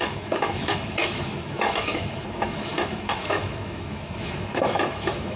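A spatula knocking and scraping against a non-stick pan while stirring chicken keema with peas as it is cooked down dry: irregular short taps, a few a second, with one louder knock near the end.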